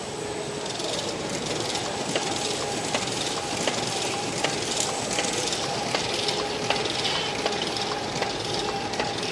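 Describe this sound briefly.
Petratto Mini Metro folder-gluer running as it folds and glues cartons: a steady machine hum with a few faint steady tones.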